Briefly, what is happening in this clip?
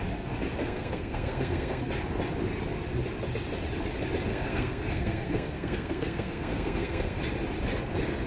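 Loaded freight wagons, boxcars and hoppers, rolling steadily past with a continuous heavy rumble of steel wheels on the rails. Several brief, high wheel squeals come through now and then.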